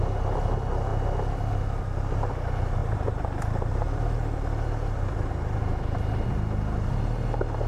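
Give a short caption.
Benelli TRK 502 adventure motorcycle's parallel-twin engine running steadily at low speed on a dirt trail: a deep, lorry-like drone. A few faint knocks come through as well.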